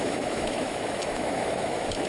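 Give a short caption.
Steady low rushing of the flowing river current, with a few faint clicks.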